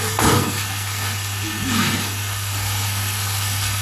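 Minced beef frying in a wok with a faint steady sizzle over a low hum, and one sharp knock about half a second in.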